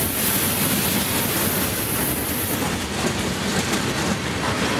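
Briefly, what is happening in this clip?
CSX freight train's covered hoppers and tank cars rolling past close by, a steady rumble with wheels clicking over the rail joints.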